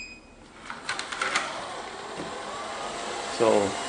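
Deebot N78 robot vacuum giving a short single beep as it is started, then a few clicks and its small suction fan and brushes spinning up into a steady, fairly quiet whir with a faint rising whine.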